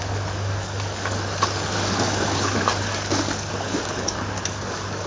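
Scattered clicks and crinkles of litter and plastic rubbish bags being handled among stones, over a steady low hum and a haze of outdoor noise.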